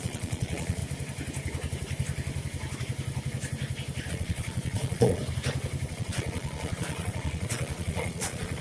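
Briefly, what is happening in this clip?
An engine idling steadily, a fast even low thudding.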